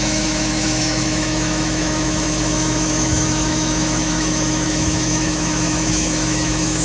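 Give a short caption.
PT-130 band sawmill running steadily, its band blade cutting lengthwise through a large log.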